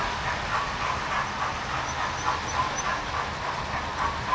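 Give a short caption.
Model railway train running along the track with the camera on board: a continuous rattle of small wheels with rapid, regular clicking over the rail joints and a steady whine underneath.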